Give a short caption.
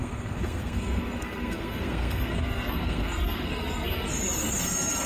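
Jet takeoff noise from a four-engine Boeing 747 at full takeoff thrust.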